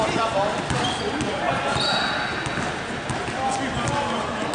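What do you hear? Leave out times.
A basketball bouncing on a hardwood gym floor amid the overlapping shouts and chatter of players and spectators, in a large echoing hall, with a few brief high squeaks.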